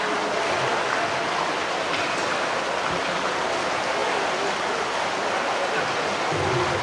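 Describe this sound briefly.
Steady rush of running water in a polar bear pool.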